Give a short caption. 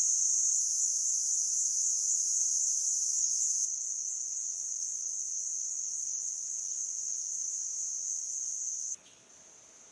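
Cicadas droning in a steady, high-pitched chorus.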